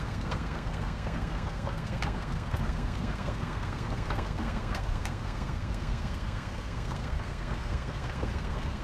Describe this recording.
thunderstorm at distance ... SASS on a tripod ... bird calls ... wing beats ... from starling ... wood pigeon ... collared dove ... blackbird ... background noise ... traffic ... voices ... donkey braying ... car / house alarm ... and then the rain arrives ...